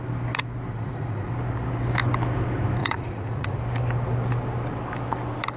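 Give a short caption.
A steady low hum with about nine scattered sharp clicks and light knocks, typical of household handling noise in a kitchen.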